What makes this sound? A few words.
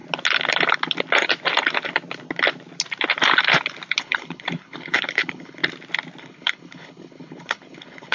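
candy bag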